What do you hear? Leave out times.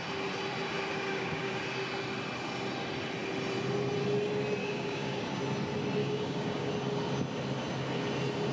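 A Boeing 747-400F's four jet engines running at taxi power.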